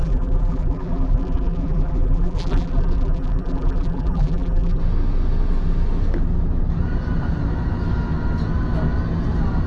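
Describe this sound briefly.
Electric railcar pulling away from a station and accelerating: its motors give a rising whine over a steady low running rumble.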